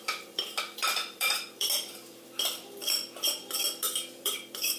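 A utensil scraping and knocking against the inside of a glass mixing bowl while melted chocolate is scraped out, a quick series of short clinks at about four a second.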